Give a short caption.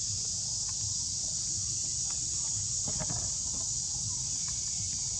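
Steady high-pitched insect chorus droning without a break.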